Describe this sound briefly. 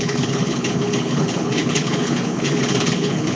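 Drill press running steadily while a center drill starts a small cross hole in a shift-lever shaft clamped in a vise.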